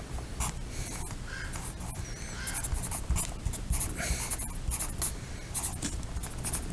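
Pencil writing on lined notebook paper: a run of short, irregular scratching strokes as numbers are written out.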